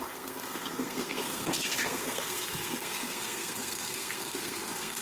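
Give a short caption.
Kitchen tap running into a sink, a steady rush of water.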